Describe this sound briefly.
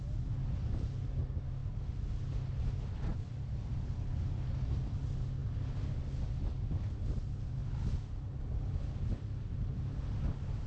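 Wind rumbling on the microphone over the steady running of the boat's Suzuki 50 HP four-stroke outboard, with irregular slaps as the small hull hits the chop.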